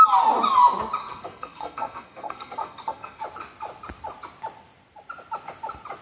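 A small monkey calling, a racket: a loud burst of calls with one steady piercing note at the start, then a fast run of short chirps, about four or five a second, that breaks off briefly and starts again.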